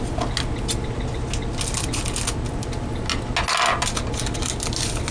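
Trading cards being handled by hand: a run of small clicks, taps and rustles as cards are shuffled, slid and set down, with one louder scrape about four seconds in.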